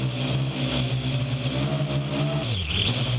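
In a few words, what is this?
drone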